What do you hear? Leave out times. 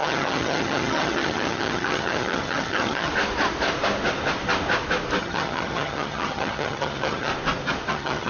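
Steam-hauled passenger train of coaches rolling past and away, wheels rumbling and clattering over the rail joints.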